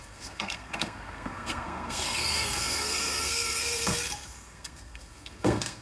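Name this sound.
electric screwdriver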